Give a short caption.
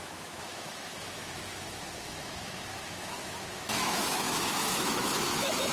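Fountain water splashing and falling into a shallow pool, with children's voices over it. After a cut it drops to a quieter steady hiss.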